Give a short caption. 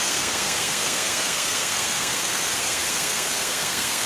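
Steady rush of airflow buffeting a camera mounted on an aircraft's wing in flight: a loud, even hiss, strongest in the high range.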